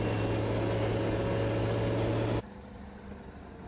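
All-terrain vehicle engine running loud and steady, heard inside the cabin while driving. About two and a half seconds in, it cuts abruptly to a quieter engine hum heard from outside the vehicle.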